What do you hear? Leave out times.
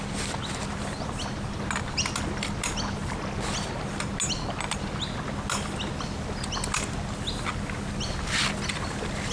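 A few short, high bird chirps.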